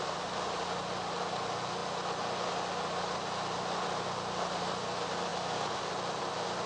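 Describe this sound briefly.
Steady hiss with a faint low hum underneath: the background noise of an old archival film recording, with no distinct events.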